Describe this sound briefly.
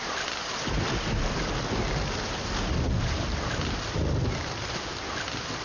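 Steady heavy rain pouring down, with low rumbles of thunder breaking through.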